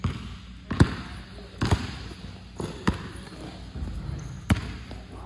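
A basketball bouncing on a hard indoor gym floor: about five separate sharp thuds at uneven intervals, the strongest about half a second in and again near the end.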